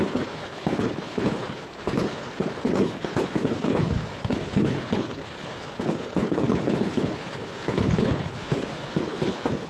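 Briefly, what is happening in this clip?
Aerial fireworks going off in a continuous barrage.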